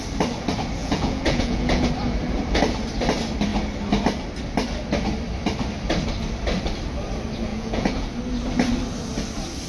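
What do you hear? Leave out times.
A train passing, its wheels clattering over the rail joints in a dense, steady run of clicks over a continuous rumble.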